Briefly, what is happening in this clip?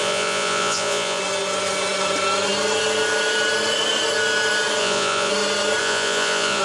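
Electric meat grinder running while it grinds raw meat into mince: a steady motor whine that wavers slightly in pitch as the meat feeds through.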